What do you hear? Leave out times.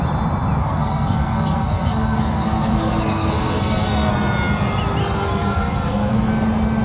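Durafly Tundra electric RC plane's motor and propeller whining overhead, the pitch gliding slowly up and down with throttle and distance, while birds call with short chirps.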